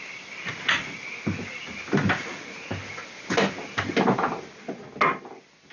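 Wooden cabin door and its screen door being shut and latched: a series of wooden knocks and clunks, ending in a sharp bang about five seconds in as the door closes. A steady high chorus of night wildlife from outside cuts off as the door shuts.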